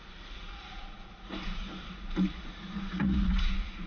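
Ice hockey play heard close to the net: a couple of light knocks of sticks and puck, then a loud sharp impact about three seconds in with a low rumble after it, as players crash the crease.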